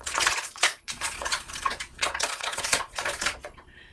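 Crinkling and crackling of thin clear plastic packaging being handled and pulled open by hand, a quick irregular run of crackles that thins out near the end.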